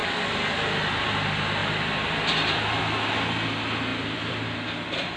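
Steady low hum over a hiss of background noise, a little louder in the middle.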